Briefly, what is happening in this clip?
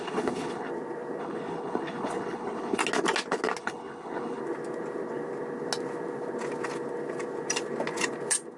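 A metal cleaver knocking on a wooden chopping board as it cuts dough into pieces.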